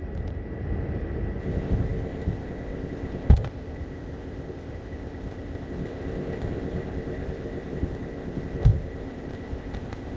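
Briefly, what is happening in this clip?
Road noise inside a car at highway speed: a steady low rumble of tyres and engine with a faint steady high whine, and a few light clicks scattered throughout.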